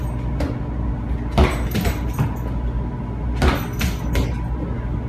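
Metal tags on a Pembroke Welsh corgi's collar jingling in short bursts about every two seconds, four times, as the dog jerks its head up at a tossed ball, over a faint steady low hum.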